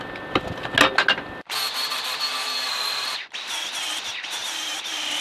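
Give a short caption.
A few sharp metal clanks as a steel grill guard is fitted to a tractor's front end.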